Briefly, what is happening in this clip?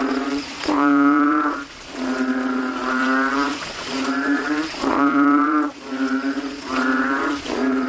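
Banded bullfrog (Asian painted frog, Kaloula pulchra) calling.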